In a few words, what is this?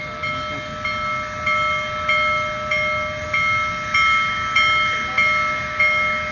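bell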